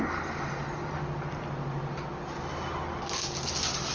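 Dice rattling in a cloth dice bag as a hand rummages to draw an order die: quiet at first, then a quick clatter of small clicks for the last second or so, over a faint steady room hum.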